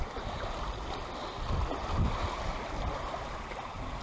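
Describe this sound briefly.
Water rushing and churning out through the slots in a harbour wall beneath a pier, fed from a small weir: a steady rush.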